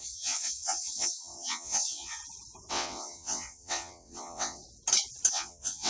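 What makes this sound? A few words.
spatula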